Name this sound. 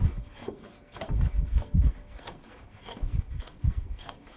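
hand plane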